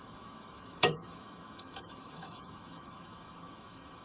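Lishi HU101 2-in-1 pick clicking in a car door lock as the wafers are picked one position at a time: one sharp click about a second in, then a few faint ticks.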